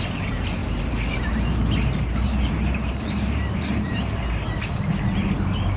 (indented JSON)
{
  "title": "Berlin, Treptow, allotment garden area - birds in bush",
  "date": "2011-10-09 15:05:00",
  "description": "berlin treptow, allotment garden area, birds in bush, city sounds",
  "latitude": "52.48",
  "longitude": "13.47",
  "altitude": "34",
  "timezone": "Europe/Berlin"
}